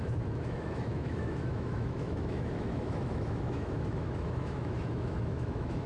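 Steady rumble of a Ford C-Max with a 2.0 TDCi diesel cruising at motorway speed, heard inside the cabin: tyre and road noise with the engine's low drone, even throughout.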